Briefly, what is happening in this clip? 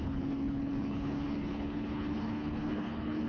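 Remapped 125cc motorcycle engine pulling hard.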